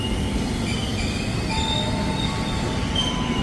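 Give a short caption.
JR 205-series electric commuter train running into the platform and braking to a stop.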